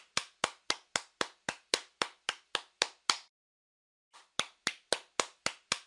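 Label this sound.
hand clapping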